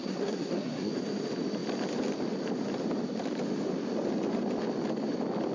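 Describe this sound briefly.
Motorcycle ride on a narrow road: steady engine, road and wind noise.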